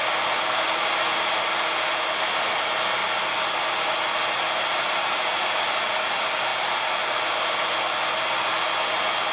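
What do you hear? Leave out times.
DoAll toolpost grinder's freshly dressed wheel grinding a turning steel bushing on a lathe: a steady grinding hiss over the grinder's running motor.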